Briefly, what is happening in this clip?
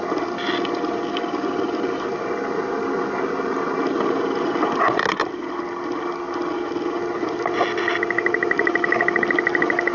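Steady hum of reef aquarium pumps and water flow.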